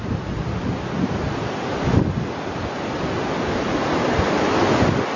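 Muddy floodwater rushing fast through a swollen riverbed, a steady roar of turbulent water with wind buffeting the microphone, growing louder in the second half.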